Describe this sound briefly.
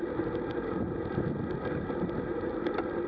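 Steady wind rush and road-tyre noise on the mic of a camera riding a road bike at speed, with a faint steady hum and a few short clicks from bumps in the road.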